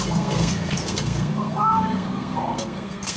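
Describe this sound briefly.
Water splashing and sloshing with a few light clicks as a hand stirs soaked rice into hot water in a large stainless steel pot, over a low steady hum.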